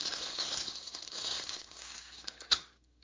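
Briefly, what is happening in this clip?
Small plastic parts packets being crinkled and handled.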